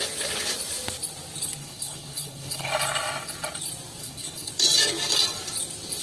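Bhindi papads frying in hot ghee in a kadhai, a light crackling sizzle, with a metal utensil knocking sharply against the pan twice about five seconds in.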